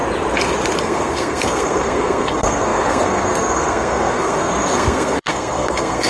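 Steady insect drone of the forest, with a thin high buzz that pulses for a second or so about two seconds in, over an even background hiss and scattered faint clicks. Near the end, after a brief dropout, a few light bare footsteps on stones.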